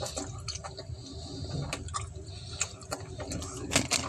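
A person chewing pizza close to the microphone: irregular wet mouth clicks and smacks, coming faster near the end.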